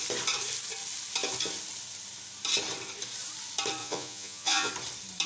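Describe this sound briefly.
Chicken pieces frying with browned onions in a pot, a steady sizzle.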